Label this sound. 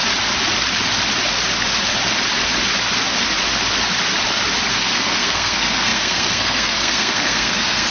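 stream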